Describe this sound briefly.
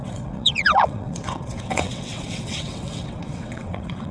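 Black Shiba Inu eating, with many small wet chewing and crunching clicks.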